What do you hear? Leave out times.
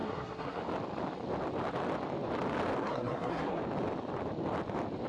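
Loud wind buffeting the microphone of a phone held out from a moving motorbike, a gusty rushing that rises and falls, caused by riding speed.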